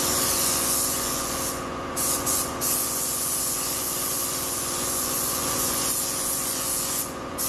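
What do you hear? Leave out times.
Gravity-feed air spray gun hissing as it sprays clear coat.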